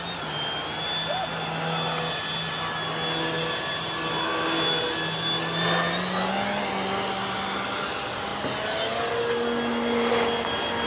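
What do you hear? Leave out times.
Radio-controlled Extra 260 aerobatic model plane flying overhead, its motor and propeller whining steadily with a wavering pitch.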